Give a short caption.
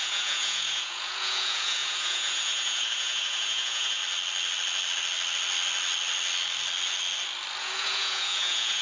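Angle grinder running with a steady high whine while grinding the steel head of a hammer, its pitch sagging now and then as the disc is pressed into the metal.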